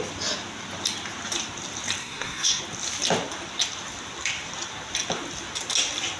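Eating rice and curry by hand from a steel plate: fingers squishing and mixing the rice, with faint, irregular light clicks against the plate and chewing.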